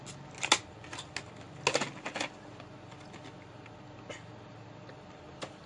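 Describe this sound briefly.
Hard plastic blister packs of hand tools being handled and shifted about in a cardboard box: scattered clicks, taps and crinkles, about a dozen in all.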